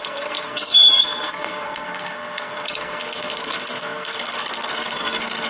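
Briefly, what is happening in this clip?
Shop press pushing the inner manifold of a Bobcat 341 excavator's hydraulic swivel joint out of its outer housing.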